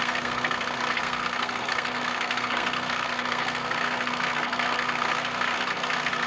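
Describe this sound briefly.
Vertical milling machine running with a 3/4-inch end mill in the spindle.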